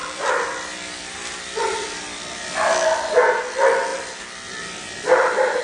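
A dog barks repeatedly in short clusters over the steady hum of electric dog clippers, which are shaving through a wet, matted coat.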